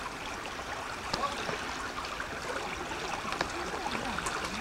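Steady rushing of the Likhoborka, a small river flowing under the bridge, with faint voices near the end.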